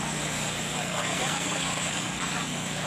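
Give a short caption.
A fire engine's pump motor running steadily, feeding a hose jet onto a house fire, under a steady rushing noise with a crowd's voices mixed in.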